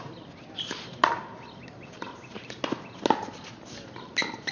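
Pickleball rally: paddles hitting the hollow plastic ball, a string of sharp pops every second or so.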